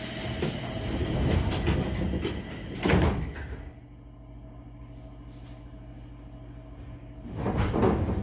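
Pneumatic sliding doors of a 205-series commuter train car closing: a hiss of air for about three seconds that ends in a sharp bang. A second loud burst of noise follows a few seconds later.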